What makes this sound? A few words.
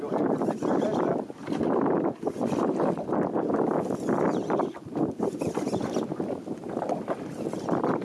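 wind and water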